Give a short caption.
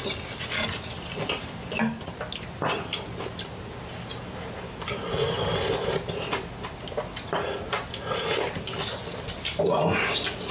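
Close-miked eating sounds from a bowl of instant noodle soup: a spoon clinking and scraping against the pan between bites of noodles, with chewing.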